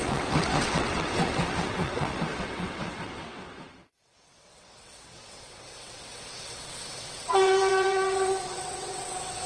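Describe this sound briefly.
Class 52 steam locomotive 52 8080-5 working hard with a rhythmic exhaust beat that fades away.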